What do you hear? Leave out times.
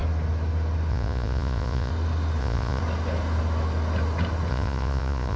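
Steady low diesel drone of a Cat 320 GC excavator at work, with a dump truck's engine close by. A few sharp knocks cut through it.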